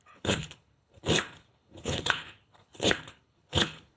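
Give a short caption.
Kitchen knife shredding a wedge of raw cabbage on a wooden cutting board.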